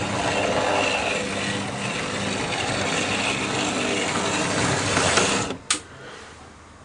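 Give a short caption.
00 gauge model train running on its track.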